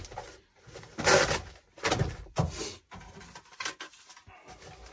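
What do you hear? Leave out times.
Folding portable fire pit being unpacked and set out on a truck tailgate: a string of short metal clanks and scrapes from its sheet-metal panels and grate, mixed with canvas bag rustling.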